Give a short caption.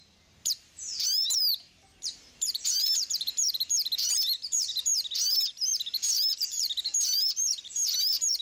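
Loud, rapid chirping and twittering of many small songbirds, a bird-lure recording of mixed songbird chatter.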